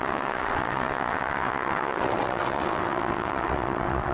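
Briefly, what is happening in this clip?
Motorway traffic: lorries and cars passing continuously, with tyre noise and engine drone swelling and easing as each vehicle goes by.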